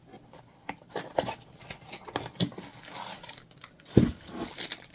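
Packaging being handled: a small cardboard box opened and a part in a plastic wrapper pulled out, with scattered rustles and clicks and one louder thump about four seconds in.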